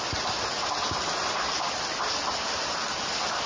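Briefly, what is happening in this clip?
Steady rain falling: a dense hiss with many small drop taps.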